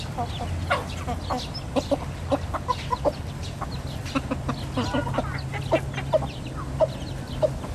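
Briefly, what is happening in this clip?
A flock of chickens clucking as they feed, with short calls from several birds and many sharp clicks of beaks pecking feed off the ground. A steady low hum runs underneath.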